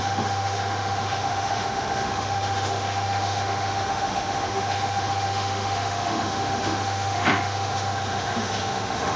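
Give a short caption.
Steady machine hum with a constant whine running underneath, and a few faint knocks.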